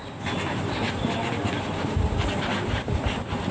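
A pen scratching faintly on paper while a word is handwritten, a run of short, uneven strokes.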